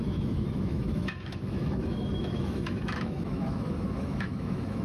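A long-handled steel ladle stirring a large aluminium cooking pot, knocking and scraping against the metal several times, over a steady low rushing noise.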